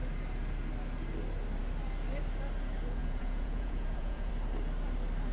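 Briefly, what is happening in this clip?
Steady city street traffic rumble, with a double-decker bus standing close by and faint voices of people passing.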